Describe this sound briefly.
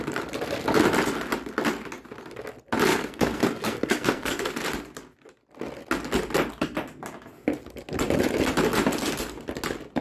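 Lipstick and lip gloss tubes clattering into a plastic tub as they are dropped in one after another: a fast, dense run of small plastic and metal clicks, with two brief pauses.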